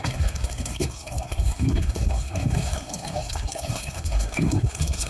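Water running from the spigot of a plastic water container into a plastic jug, filling it, with some irregular low thuds.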